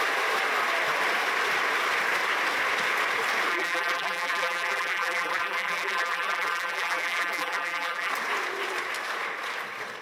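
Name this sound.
audience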